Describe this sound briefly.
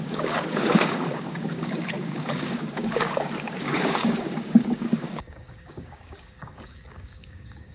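Double-bladed kayak paddle strokes dipping and splashing in the water, with water rushing along the hull.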